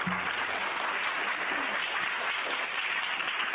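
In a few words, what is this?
audience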